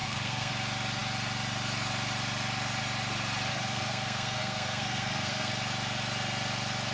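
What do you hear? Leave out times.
Honda engine of a towable backhoe running steadily, powering the hydraulics as the boom and bucket are worked.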